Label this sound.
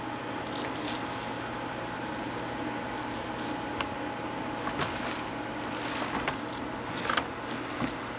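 handling noise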